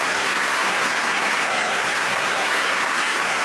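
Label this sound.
applause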